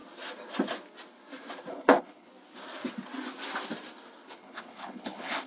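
Lid of a Layens hive being lifted off and set aside, giving a string of sharp wooden knocks and clatter. The loudest knock comes about two seconds in.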